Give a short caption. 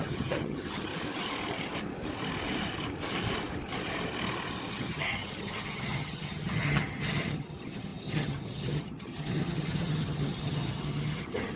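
Wood lathe running while a hand-held flat steel tool scrapes the spinning wooden vase, a rasping scrape over the lathe's hum.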